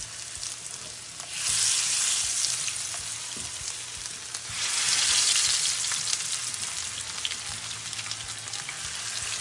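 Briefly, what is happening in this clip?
Pepper-marinated chicken pieces sizzling in hot coconut oil while being shallow-fried in a pan.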